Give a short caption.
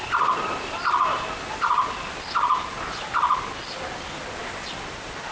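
Blue-throated Barbet calling.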